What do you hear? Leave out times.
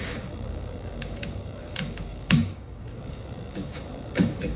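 Scattered light clicks and taps of hard plastic being handled.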